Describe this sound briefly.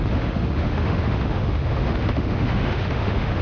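Motorcycle under way: steady wind rush on the microphone mixed with the engine's low drone, with no let-up.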